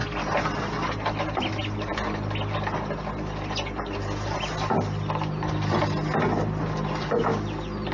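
Metal-tined rake dragging pine straw across a dirt floor: irregular scraping strokes with short clicks and a few sharper knocks as the tines catch on straw, ground and boards.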